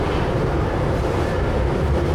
建國陸橋, Changhua City - Under the bridge
Under the bridge, The train runs through, Traffic sound, Factory machinery operation sound
Zoom H2n MS+XY